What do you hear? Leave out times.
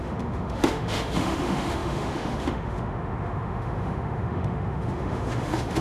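A cardboard shipping box being handled and opened, with packing paper rustling.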